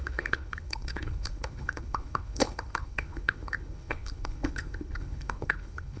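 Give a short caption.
Close-miked mouth sounds from silently mouthing words: a rapid, irregular stream of wet lip smacks and tongue clicks.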